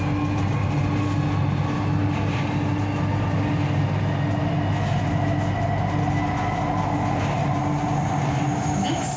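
Metro train running between stations, heard from inside the carriage: a steady low rumble and hum of the motors and wheels on the track.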